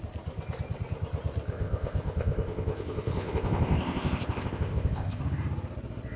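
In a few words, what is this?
motorcycle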